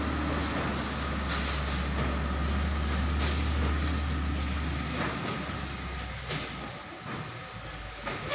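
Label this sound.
truck engine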